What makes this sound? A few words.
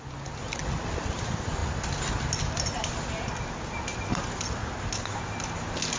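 golf putt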